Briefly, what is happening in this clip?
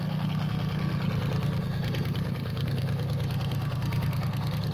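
Volvo Penta 2003 three-cylinder marine diesel idling steadily with an even, rapid firing beat.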